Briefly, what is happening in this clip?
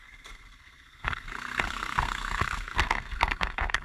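Quad bike (ATV) engine running.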